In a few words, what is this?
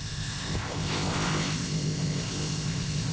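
drone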